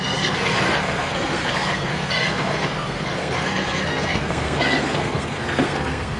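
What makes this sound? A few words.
birds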